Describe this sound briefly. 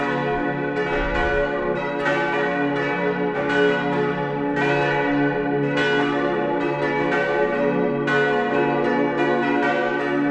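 Full peal of a parish church's bronze bells, the main peal tuned d', f♯', a' and b', with the largest a 1,481 kg bell. Their strikes overlap without a break into one continuous, dense ringing.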